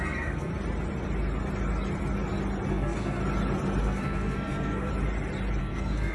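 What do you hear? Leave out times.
Steady low outdoor rumble, with four short, faint crow caws scattered through it.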